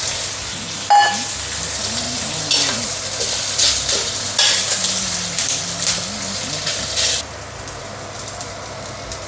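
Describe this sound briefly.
Slices of roast pork belly sizzling as they are pan-fried in a metal wok, reheated from the fridge. A metal spatula scrapes the wok, and a few sharp clinks and knocks of utensils stand out.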